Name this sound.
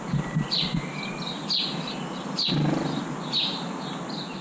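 sparrow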